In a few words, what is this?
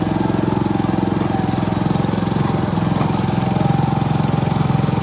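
engine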